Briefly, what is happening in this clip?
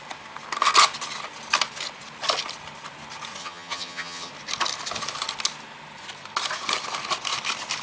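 Cardboard packaging and paper being handled: irregular scrapes, rustles and taps as a small cardboard box is slid out of its sleeve and a paper leaflet is pulled out and unfolded.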